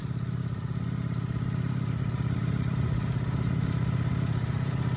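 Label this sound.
motorcycle engine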